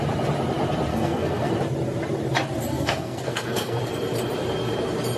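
Factory machinery running with a steady drone and a thin high whine, broken by a few sharp metallic clicks about two and a half to three and a half seconds in.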